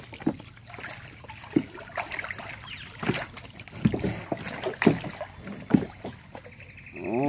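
Kayak paddling: the paddle dipping and pulling through the water, with irregular splashes and knocks about once a second.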